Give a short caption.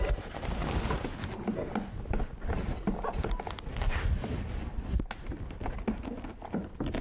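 Irregular plastic clicks, knocks and rustling as a car's rear door trim panel and its window switch are handled and pushed from the back of the panel.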